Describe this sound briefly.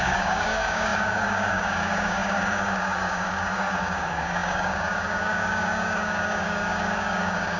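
Blade 350 QX3 quadcopter's brushless motors and propellers whining steadily, heard from the drone's own camera.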